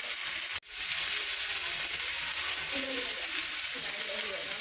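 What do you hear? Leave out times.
A looped background track.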